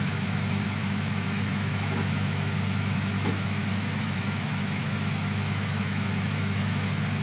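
Automatic shot blasting line for steel bars and rebar running: a steady machine noise of motor hum under an even hiss.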